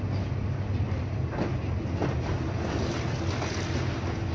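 Komatsu PC270 hydraulic excavator's diesel engine running steadily under load as its attachment tears into a wooden church wall, with several sharp cracks and snaps of splintering timber and falling debris.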